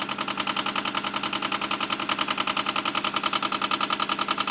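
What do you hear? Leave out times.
Small diesel engine of a Yanmar compact tractor running steadily, with an even, rapid chugging beat.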